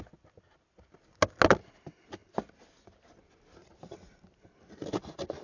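Cardboard box being cut and torn open: a quick cluster of sharp scraping rips about a second in, then scattered short scrapes and rustles of the cardboard toward the end.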